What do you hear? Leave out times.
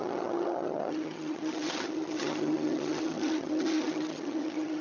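Steady drone of a distant engine.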